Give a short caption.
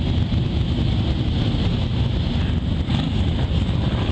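Many Harley-Davidson motorcycles riding past in a slow column, their V-twin engines rumbling.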